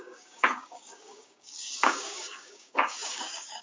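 A 9-inch paint roller being pushed through wet black epoxy primer on a concrete floor: a sticky hissing swish with each stroke, three strokes in all. Short sharp clicks fall between the strokes.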